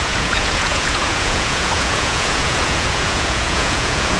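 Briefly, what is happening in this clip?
Water rushing along a waterslide flume as a rider slides down it.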